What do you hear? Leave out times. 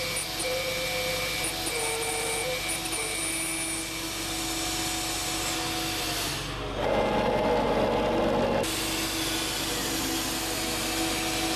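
Mafell FM 1000 router spindle running at about 10,000 rpm on a DIY CNC machine while a 6 mm solid-carbide drill plunges holes into aluminium plate, over a steady hiss.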